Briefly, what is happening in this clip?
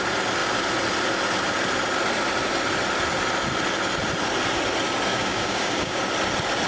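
Toyota Land Cruiser engine idling with its air-conditioning compressor engaged during a refrigerant recharge: a loud, steady mechanical running noise.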